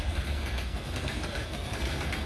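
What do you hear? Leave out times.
Freight train rolling past close by: a steady heavy rumble with the continuous clatter of wagon wheels on the rails.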